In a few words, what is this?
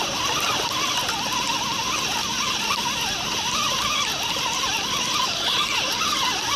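fishing reel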